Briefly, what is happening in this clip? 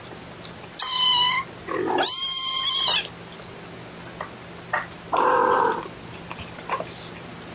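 Three-and-a-half-week-old kittens mewing, high-pitched.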